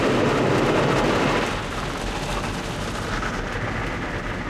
This is the sound of a car going through an automated carwash. Recorded with a Zoom H6 and it's X/Y module from the passenger's side.
cars, city